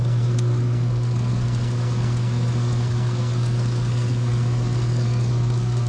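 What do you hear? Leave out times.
Evaporative (swamp) cooler's newly installed blower motor driving its belt-driven blower: a steady, loud hum with faint higher tones above it. This is the test run of the new motor, and it runs evenly with no knocking or rattling.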